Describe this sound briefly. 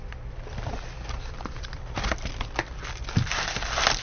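Plastic wrapping crinkling and tearing as a sealed box of Bowman baseball cards is opened and its wrapped packs are pulled out, with a few sharp clicks and knocks of packs against the box.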